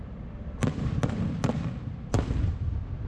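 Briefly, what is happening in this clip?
Fireworks going off: repeated sharp bangs with stretches of dense crackling between them.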